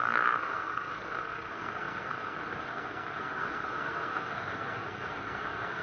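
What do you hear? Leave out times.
Mash Cafe Racer 250's single-cylinder engine running at road speed, heard on board.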